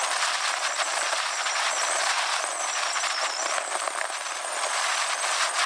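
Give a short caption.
Wind buffeting the microphone of a camera riding on a moving motorcycle, a loud crackling rush.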